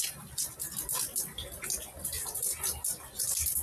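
Burning Panini Prizm trading card crackling faintly, with irregular small ticks and pops several times a second; the loudest pops come about three and a half seconds in.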